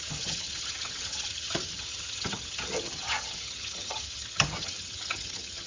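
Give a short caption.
Green beans and diced sausage sizzling in oil in a nonstick skillet as they are stirred with a plastic spatula. Scattered scrapes and taps of the spatula against the pan come through.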